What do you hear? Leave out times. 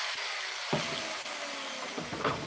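Electric sander running on a wooden speaker-box panel with a steady rasping hiss and a motor whine.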